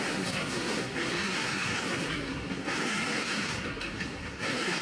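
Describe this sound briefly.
Covered hopper cars of a CSX freight train rolling past close by, a steady rumble of wheels on rail with clickety-clack over the joints.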